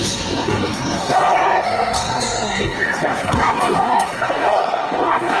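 Basketball game play on a gym's hardwood court: sneakers squeaking in short, high chirps, a basketball bouncing with sharp thuds (a strong one past the middle), and players' voices calling out, all echoing in the large hall.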